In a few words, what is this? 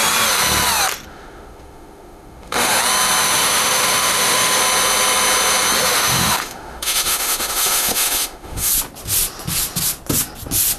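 power tools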